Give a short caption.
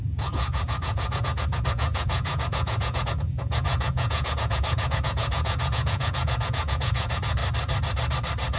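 A valve being lapped into its seat in an aluminum Edelbrock cylinder head.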